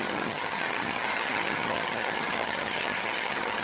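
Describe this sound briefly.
Howrah–Pune AC Duronto Express passing at speed.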